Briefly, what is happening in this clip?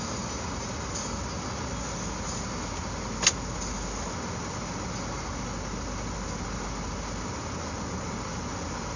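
Steady low hum inside a car idling at a stop.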